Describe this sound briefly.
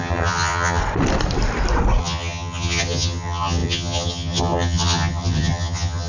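Aerial fireworks going off: a few sharp bangs.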